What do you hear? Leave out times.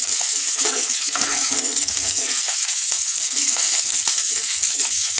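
Boiled cauliflower florets sizzling steadily as they fry in hot mustard oil in a kadai, with a wooden spatula now and then scraping and turning them.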